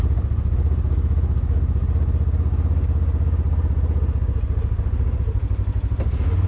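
A vehicle engine running steadily with a fast, even low throb, heard close up from inside the vehicle as it moves slowly.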